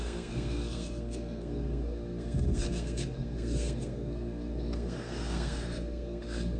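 Paintbrush bristles stroking paint across a textured canvas, a series of short, soft brushing strokes over a steady low hum. A soft low thump about two and a half seconds in and again near the end.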